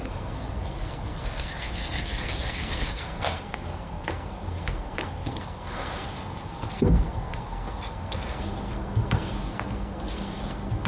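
Hands rustling a waffle-weave cotton kitchen towel over pieces of dough, then working dough with a rolling pin on a wooden cutting board: scattered light taps and one dull knock about seven seconds in.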